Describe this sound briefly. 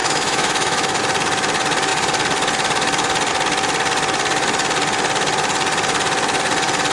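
8mm film projector running: a steady mechanical whir and clatter with a constant mid-pitched hum through it.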